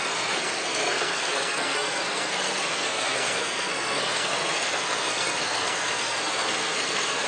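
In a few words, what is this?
pouring water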